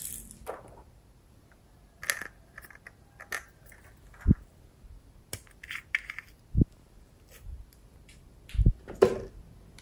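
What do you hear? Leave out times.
Hands handling small plastic containers of slime add-ins: scattered taps and clicks on plastic.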